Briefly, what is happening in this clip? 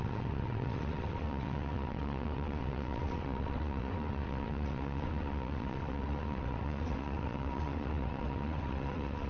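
Inside a moving bus at road speed: a steady low rumble of engine and tyre noise, with a steady whine running over it.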